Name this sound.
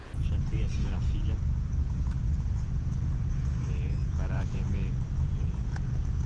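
wind noise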